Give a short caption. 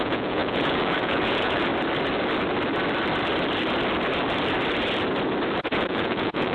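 Wind rushing over the microphone while riding a moped scooter along a road, with the scooter's small engine running steadily underneath.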